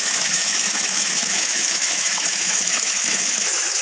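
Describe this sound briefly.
Water gushing steadily out of the PVC outlet pipes of a pond filter box and splashing into the pond below.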